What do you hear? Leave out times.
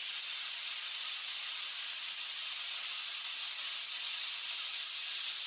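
Pressure cooker full of vegetables letting off steam under pressure, its whistle.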